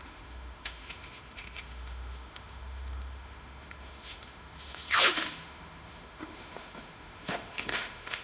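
Masking tape pulled off its roll with one loud rip about four and a half seconds in, then a few short crackles near the end as the strip is torn off and pressed onto a plastic tool case.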